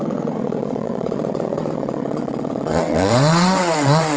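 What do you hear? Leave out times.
Two-stroke chainsaw revving up and down.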